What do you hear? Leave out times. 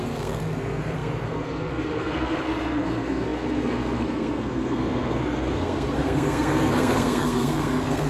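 A pack of asphalt Modified race cars with V8 engines running at racing speed around a short oval.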